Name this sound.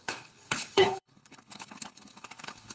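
frying pan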